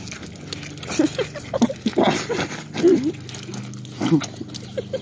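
Two people gobbling watermelon as fast as they can: irregular wet, crunching bites and slurps, with short muffled voice noises made through full mouths.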